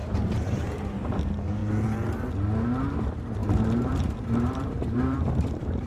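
Banger-race car's engine heard from inside the cabin, revved in a series of short rising bursts over a steady low running note. A few sharp knocks near the end.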